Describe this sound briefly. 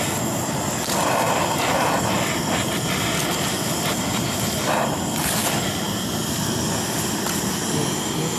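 Handheld butane torch hissing steadily as it singes the fur off squirrel carcasses.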